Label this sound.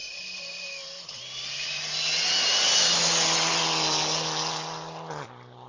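rally car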